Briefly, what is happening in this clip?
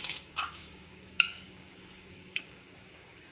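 A metal knife clinking against a glass baking dish and a glass plate as set barfi is cut and lifted out: irregular sharp clinks, a few of them with a brief ring.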